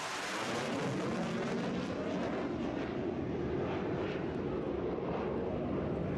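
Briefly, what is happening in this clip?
Chengdu J-20 fighter's twin jet engines, a loud steady rumble as it flies a display overhead.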